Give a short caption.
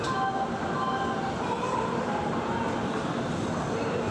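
Steady running noise of an Indian Railways express train, heard from aboard a passenger coach as it rolls into a station: a continuous rumble and rattle with no clear wheel-beat.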